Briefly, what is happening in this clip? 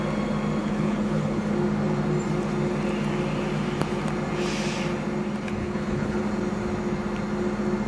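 A DB class 646 (Stadler GTW) diesel multiple unit running slowly past a station platform with its diesel engine going.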